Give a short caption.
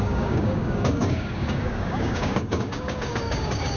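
Mine-train roller coaster car rumbling along its track as it climbs, with wind buffeting the microphone. Sharp clacks from the track come now and then.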